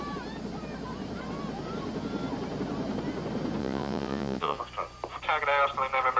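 A steady low rushing noise for about five seconds, then a voice speaking briefly near the end.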